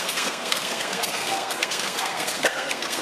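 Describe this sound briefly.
Antique stationary gas engines running together, a steady clatter of rapid mechanical ticks and knocks.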